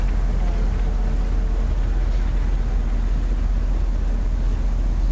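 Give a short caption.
A car driving, heard from a camera mounted outside on the hood: a steady low rumble of road and wind.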